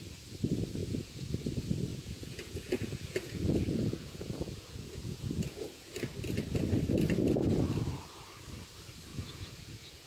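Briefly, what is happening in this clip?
Wind gusting over the microphone in low, rumbling swells.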